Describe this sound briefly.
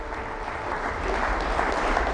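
Audience applauding, many people clapping together.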